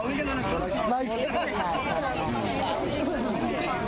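Crowd chatter: several people talking at once, their voices overlapping with no single clear speaker.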